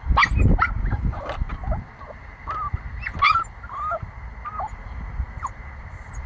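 Nine-week-old pomsky puppy yipping and barking in short, high-pitched calls, several in quick succession in the first few seconds, then a few scattered whiny yelps.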